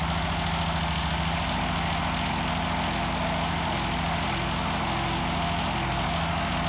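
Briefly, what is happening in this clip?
Three sharp clicks.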